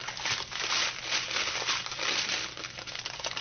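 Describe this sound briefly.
Clear plastic bags of diamond painting drills crinkling as they are handled, a continuous run of sharp little crackles.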